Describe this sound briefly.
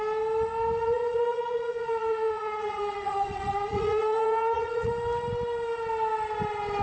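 ASC T-128 outdoor warning siren sounding a fast wail.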